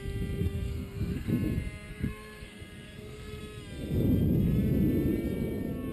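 Motor of a radio-controlled Su-37 model jet in flight: a whine whose pitch rises and falls with the throttle. Heavy wind buffeting on the microphone runs under it and is loudest about four seconds in.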